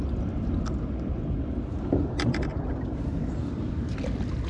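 Boat motor running steadily at low speed, a low rumble, with a few light knocks about two seconds in.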